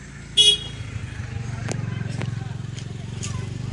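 A short, loud vehicle horn toot about half a second in, followed by a motor vehicle's engine running with a low, steady drone.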